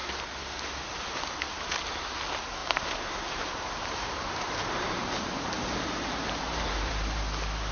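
Footsteps on a dirt forest path, with a few sharper clicks from the walking, over a steady rushing background that grows slowly louder.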